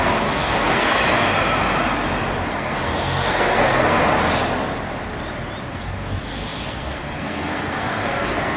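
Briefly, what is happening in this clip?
Background motor-vehicle noise, a broad hum that swells and fades several times as vehicles pass.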